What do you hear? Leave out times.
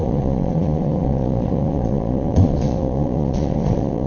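Steady low room hum with a few scattered soft knocks and faint clicks.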